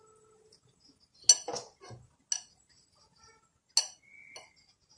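A handful of sharp clinks and knocks against a glass mixing bowl, spaced a second or so apart, as flour and water are mixed into dough by hand.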